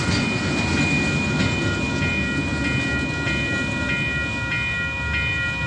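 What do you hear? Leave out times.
Level crossing warning bells ringing in a steady repeating pattern throughout.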